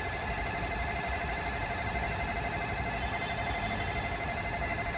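Railway level-crossing warning bell ringing steadily, the signal that a train is approaching the crossing. A low traffic rumble lies beneath it.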